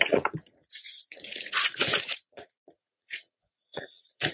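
Plastic packaging crinkling and cardboard box inserts rustling as hands take bagged parts out of a product box, in irregular short bursts with brief gaps.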